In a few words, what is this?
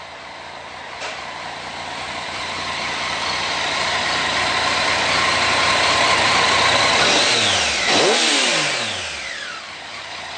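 motorcycle engine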